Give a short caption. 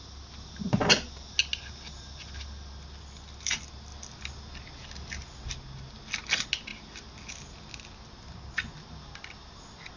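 A metal pry tool scraping and clicking against a ZTE MF910 pocket modem's plastic housing and battery edge as the battery is levered out. Scattered sharp clicks and short scrapes.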